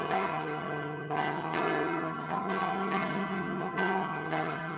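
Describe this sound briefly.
Large swinging church bells ringing together in a full peal.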